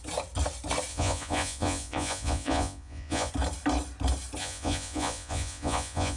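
A wooden spatula stirs black sesame seeds dry-roasting in a nonstick frying pan, making repeated scraping strokes of the seeds across the pan, about three a second, with a short pause about two and a half seconds in.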